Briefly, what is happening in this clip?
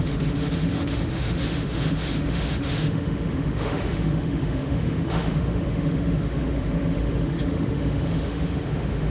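Sandpaper rubbed by hand along a wooden shovel handle in quick, even back-and-forth strokes.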